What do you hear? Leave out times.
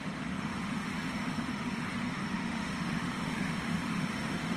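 Single-engine turbine helicopter on the pad powering up, engine and rotor running with a faint whine that rises in pitch while the whole sound grows steadily louder.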